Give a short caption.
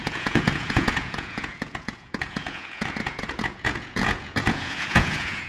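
Aerial fireworks display.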